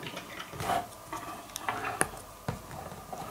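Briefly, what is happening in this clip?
Plastic K'nex rods and connectors being handled, rubbing and scraping against each other and the wooden tabletop, with light clicks.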